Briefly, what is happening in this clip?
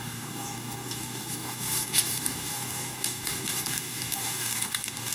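A kitchen knife cutting through cauliflower stalks and leaves.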